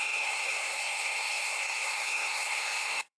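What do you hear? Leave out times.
Pneumatic air nibbler cutting a sheet-metal blank.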